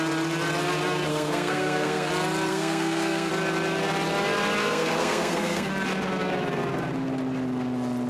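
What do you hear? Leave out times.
Compact stock car's engine heard from inside the car during a race, pulling hard with a steadily rising pitch.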